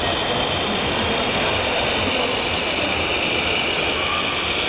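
Steady simulated diesel engine sound from a radio-controlled model car-transporter truck's sound unit as the truck drives slowly, running evenly without revving.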